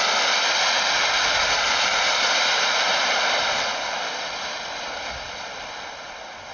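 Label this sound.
hand flare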